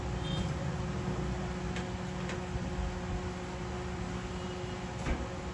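Steady machine hum over a noisy background, with a low drone and a thin steady tone, a few faint clicks, and a short knock about five seconds in.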